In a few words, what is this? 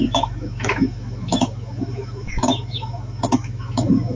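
computer mouse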